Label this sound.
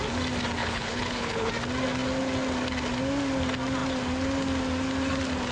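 blender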